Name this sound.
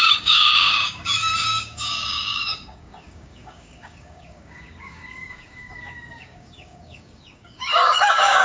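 rooster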